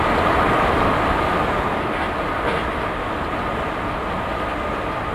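ICE 1 high-speed electric train running at speed: a steady rolling rumble and rush with a constant high whine, and a faint click or two from the wheels on the rails.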